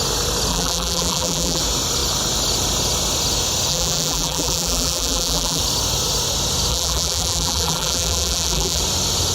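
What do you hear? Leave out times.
Steady chorus of insects, an even high-pitched hum that does not break or change.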